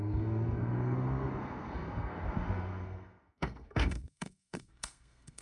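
Car engine running steadily with its pitch sinking, dying away after about three seconds. Two heavy thunks follow, then a string of lighter, fading knocks.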